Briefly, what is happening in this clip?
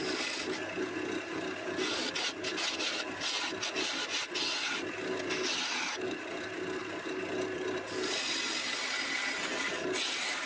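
Sandpaper rubbing against a spinning elm vase on a wood lathe, over the steady hum of the lathe running. The hiss of the abrasive on the wood comes and goes in strength as the sanding pressure changes.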